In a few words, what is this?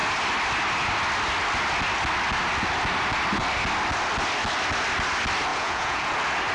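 audience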